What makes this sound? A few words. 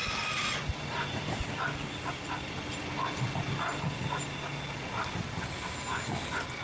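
electric motor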